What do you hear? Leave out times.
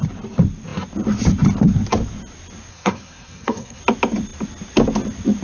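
Plastic air intake duct on a 2000 Chevrolet Silverado being wiggled and pulled off by hand: hollow plastic knocks, clicks and rubbing.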